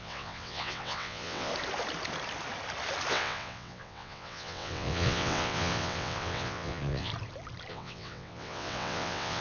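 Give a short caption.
Ocean surf breaking on a beach.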